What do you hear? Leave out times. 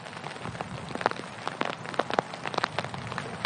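Rain pattering on surfaces.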